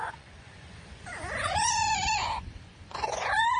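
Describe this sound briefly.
A small dog howling.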